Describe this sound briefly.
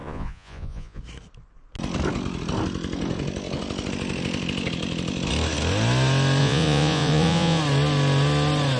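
Chainsaw cutting through lake ice around a frozen-in boat to break it loose. Its engine note dips and climbs again and again as the bar bites.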